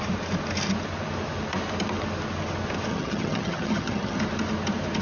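Scattered light clicks and taps of hand tools and screws as the screws are undone from a Sparkular II cold-spark machine's casing, over a steady low hum.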